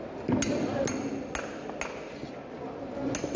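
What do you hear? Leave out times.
A metal rod striking the spine of a knife blade to drive it through a fish's backbone into a wooden board.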